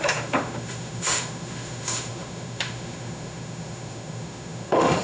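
Light metallic clicks of an adjustable wrench working the screw of a chain breaker on a steel roller chain, then one loud sharp snap about four and a half seconds in as the rivet pin breaks free of the link.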